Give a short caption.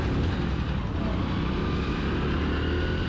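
Hero Splendor Plus motorcycle's 97cc single-cylinder four-stroke engine running steadily while riding, with road noise, heard from the rider's seat.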